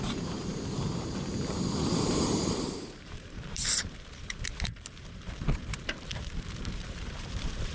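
Gas camping stove burner running with a steady rush, shut off about two and a half seconds in; a short hiss and several sharp clicks of handling follow.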